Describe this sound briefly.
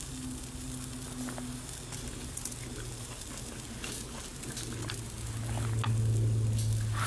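Small twig fire in a camp stove crackling.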